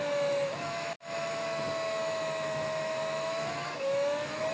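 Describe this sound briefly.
Volvo FMX truck heard from inside the cab on the move.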